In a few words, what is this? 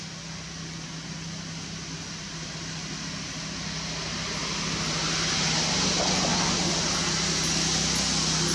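vehicle engine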